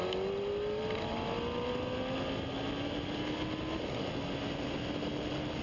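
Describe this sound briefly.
Motorcycle engine heard onboard under heavy wind rush on the microphone.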